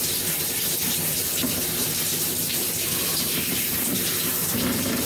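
Handheld shower head spraying water over a Pomeranian in a plastic tub, a steady splashing hiss, with one sharp knock about one and a half seconds in.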